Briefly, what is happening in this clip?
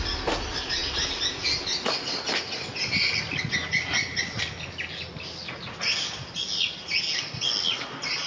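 An outdoor chorus of chirping birds and insects running densely throughout, with a few sharp clicks and some low rustling from handling the banana stem, the banana leaves and the fish.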